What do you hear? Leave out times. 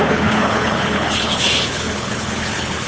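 Heavy machinery engine running steadily at a constant pitch while the pipe is being pulled in.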